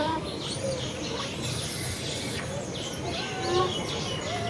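Outdoor ambience: birds chirping over a steady background hiss, with scattered short calls.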